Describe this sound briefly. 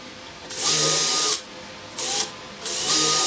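Cordless drill drilling small pilot holes into wood through a steel hinge, in three short bursts of steady motor whine that start and stop sharply. After the third burst comes a rougher, wavering sound.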